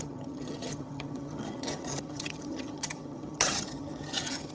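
Black electrical tape being peeled off a racing seat: faint rustling with a few short sharp ticks, the clearest about three and a half seconds in, over a steady low hum.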